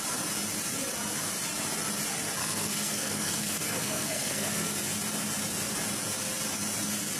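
1200PC automatic high-speed folder-gluer running steadily, carrying carton blanks through its belts: a constant loud mechanical noise with a strong hiss over a steady low hum.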